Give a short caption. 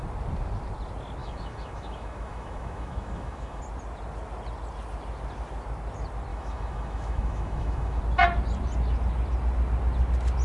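Two Class 56 diesel locomotives working under power, their engine rumble growing steadily louder as they approach.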